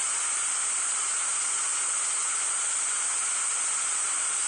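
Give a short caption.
Heavy rain pouring down onto a street in a steady, loud hiss of downpour.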